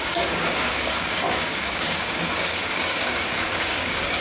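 Chicken curry sizzling and bubbling in a non-stick karahi over high heat while a spatula stirs it, the liquid cooking off. Two light knocks of the spatula against the pan, about a third of a second and about one and a half seconds in.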